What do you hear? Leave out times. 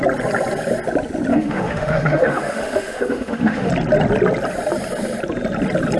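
Scuba breathing heard underwater: regulator hiss and gurgling exhaled bubbles in a rough, repeating rhythm of breaths.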